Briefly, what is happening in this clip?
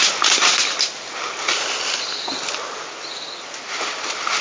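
Footsteps on dry leaf litter, with the rustle and crackle of a long tree branch carried on the shoulder brushing through undergrowth.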